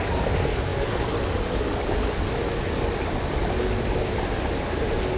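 Mountain river water rushing steadily over rocks, a continuous even rush.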